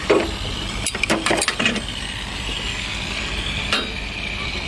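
A few sharp metal clinks and taps of a spanner and fittings against the aluminium mast's gooseneck bracket, mostly in the first two seconds and once more about four seconds in, over a steady background hiss.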